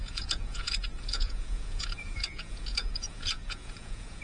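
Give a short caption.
Ratchet tie-down strap being cranked tight.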